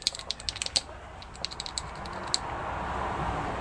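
Small plastic clicks and taps of a pressure washer's switch and its housing being handled and fitted by hand, a quick cluster in the first second and more around two seconds in, followed by a soft steady rushing noise.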